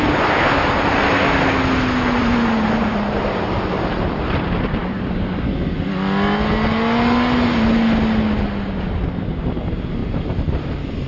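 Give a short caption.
Yamaha R1 sport bike's inline-four engine running under way. Its pitch rises and falls with throttle and gear changes.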